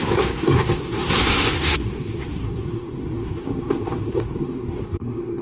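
Handling noises on a plastic cutting board: a rustling hiss with a couple of light knocks for about two seconds, then quiet with a few faint taps as a baked sweet potato is handled.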